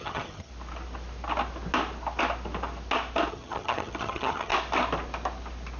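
Plastic toy shotgun being handled: a run of irregular clacks and knocks of its plastic parts, thickest between about one and a half and five seconds in.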